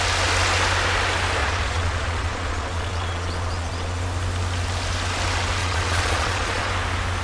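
Water washing in two slow swells, one about half a second in and one near the end, over a steady low rumble. A few faint, short high chirps come about halfway through.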